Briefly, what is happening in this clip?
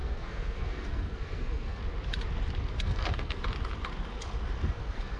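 Wind rumbling over the microphone and road noise from a gravel bike being ridden at speed, with a faint steady hum and occasional small clicks and rattles from the bike.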